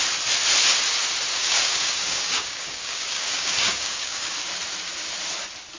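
Polythene sheeting rustling and crinkling as it is handled and draped over pots, in irregular swells.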